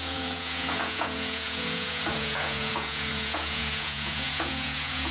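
Chopped onion, capsicum and freshly added tomato sizzling in a nonstick pan while a wooden spatula stirs them, knocking against the pan several times.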